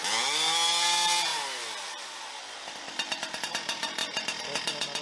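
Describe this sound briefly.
Farmertec G395XP 94cc two-stroke chainsaw engine with a tuned expansion-chamber exhaust pipe, just started and being blipped.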